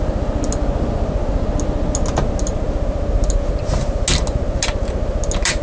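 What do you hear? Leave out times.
Typing on a computer keyboard: scattered keystrokes with a few sharper, louder clicks, over a steady low background hum.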